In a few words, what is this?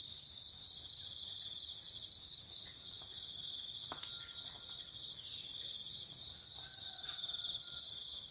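cricket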